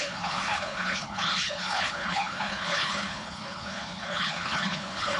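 A flock of white domestic geese honking, many calls overlapping without a break.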